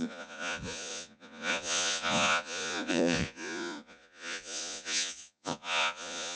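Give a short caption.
A person laughing hard in several breathy, gasping bursts, with short pauses and sharp in-breaths between them.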